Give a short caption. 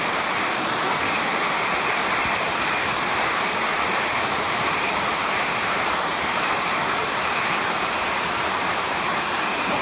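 Steady downpour of rain falling on garden foliage and soaked ground, an even, unbroken hiss.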